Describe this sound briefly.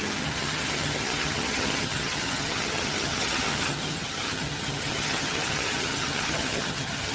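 Waterfall pouring down a rock face, a steady, unbroken rush of water.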